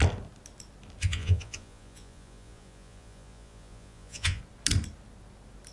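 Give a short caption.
Computer mouse clicks, irregular and often in quick pairs.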